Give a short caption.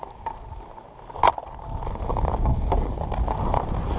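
Ice skate blades scraping and carving on outdoor rink ice, with sharp clicks of hockey sticks hitting the puck and the ice scattered through, over a low rumble of wind on the moving microphone.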